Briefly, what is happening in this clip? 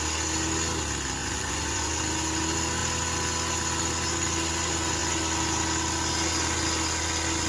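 Homemade radio-controlled CAT 390F model excavator running: a steady low hum with a whine on top that sags in pitch a few times as the machine drives and works.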